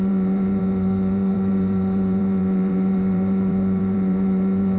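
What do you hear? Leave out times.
Outboard motor pushing a small aluminium fishing boat, running at a steady speed with an unchanging pitch.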